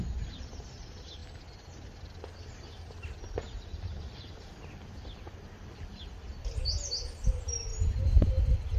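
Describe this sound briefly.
Birds chirping and singing, scattered short calls throughout, over a quiet outdoor background.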